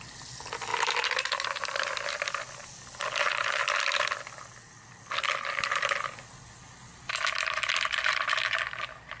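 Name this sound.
highball glass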